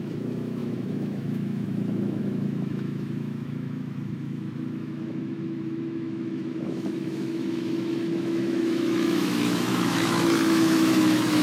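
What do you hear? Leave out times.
Off-road race cars' engines running and revving as they pass, with the pitch rising and falling.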